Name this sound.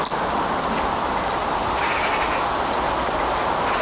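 bird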